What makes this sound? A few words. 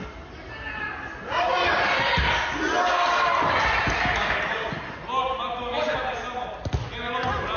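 football match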